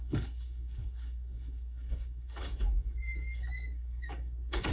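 Footsteps and small knocks, then a door hinge squeaking in a few short chirps as a bedroom door is opened, and the door shutting with a loud thump near the end, over a steady low hum.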